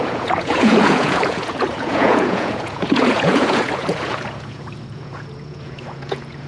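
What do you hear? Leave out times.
Water splashing and sloshing against a kayak's hull as it moves off across the water, in two irregular swells with a few light knocks on the hull.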